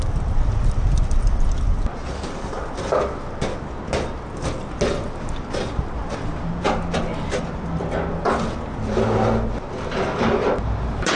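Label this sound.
gas torch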